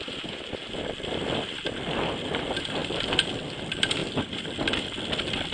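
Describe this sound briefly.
Mountain bike descending a rough downhill trail, heard from a helmet camera: the bike clattering and rattling over roots and ruts, tyres on dirt, with the rear hub's freewheel ticking, and many small knocks throughout.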